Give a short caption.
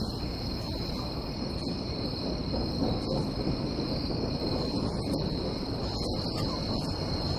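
Crickets chirring steadily over a low rumbling noise.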